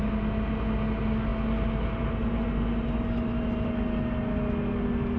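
Scania OmniCity city bus under way, heard from inside the crowded passenger cabin: a steady engine and drivetrain hum with a whine over it. The whine drops slightly in pitch near the end.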